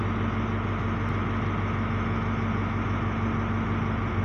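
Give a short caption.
Class 43 HST power car's diesel engine idling with a steady deep hum.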